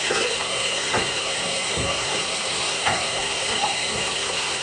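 Hot water running from a sink faucet in a steady stream over a glass jar that is being turned by hand, with a few faint knocks. The hot water heats the scored glass so it will crack apart along the score lines.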